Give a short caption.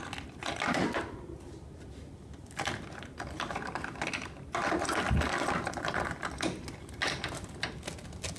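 A budgerigar pecking at and pushing plastic bottle caps across the top of its wire cage: irregular bursts of quick clicking and clattering, with a few sharper clacks, separated by short pauses.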